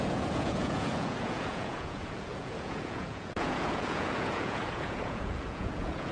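Ocean waves breaking right at the shoreline, then foamy surf washing up over the sand: a steady rush of water, broken by a sudden brief drop about three and a half seconds in.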